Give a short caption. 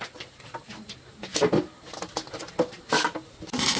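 Light clinks of steel parts being handled.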